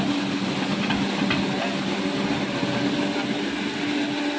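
Hydraulic excavator's diesel engine running steadily as the bucket works in wet mud, over the rush of water pouring through a breach in an earthen dam. Two light clicks about a second in.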